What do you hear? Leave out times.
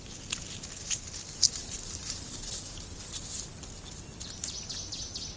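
Wild boar and their young foraging close by: faint scattered rustles and small crunches in the dry ground.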